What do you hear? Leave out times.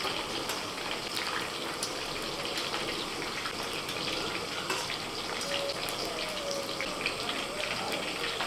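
Pointed gourds frying in refined white oil in a steel kadai: a steady sizzle with scattered small clicks.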